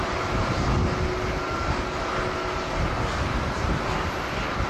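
Twin-engine jet airliner climbing out after takeoff: a steady rushing jet engine noise with two faint steady hums in it, with gusty wind buffeting the microphone underneath.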